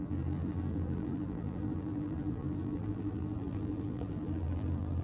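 Yamaha WaveRunner jet ski engine running steadily: a constant low drone with a hum that holds one pitch throughout.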